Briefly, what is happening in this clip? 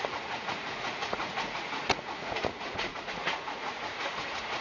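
Steady running noise of a moving train with wheel clatter, broken by a few sharp clicks.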